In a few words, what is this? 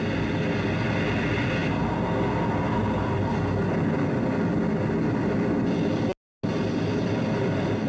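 film soundtrack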